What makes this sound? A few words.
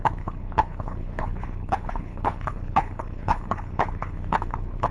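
horse hooves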